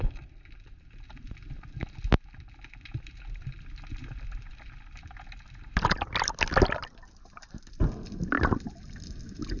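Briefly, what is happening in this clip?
Underwater sound from a spearfisher's camera: muffled water movement and gurgling, broken by several sharp knocks.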